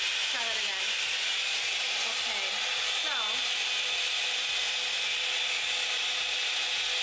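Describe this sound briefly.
Revlon One Step Blowout Curls hot-air curling wand running on its medium heat setting: a steady rush of blown air with a high whine from its fan motor, coming on at once and holding level throughout.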